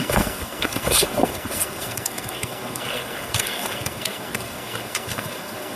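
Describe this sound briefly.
Light plastic clicks and short scrapes as a knife blade pries at the seam of a Dell Latitude 5490 laptop's plastic bottom cover, working the tabs loose.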